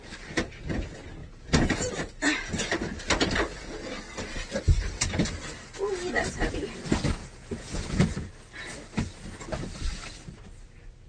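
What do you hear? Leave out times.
Rummaging out of view.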